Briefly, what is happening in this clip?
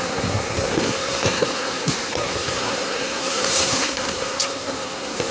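Honeybee colony buzzing around its comb in a steady droning hum.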